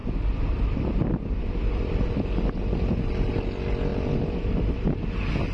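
Steady engine and road rumble inside the cab of a vehicle cruising on a highway, with wind noise over it.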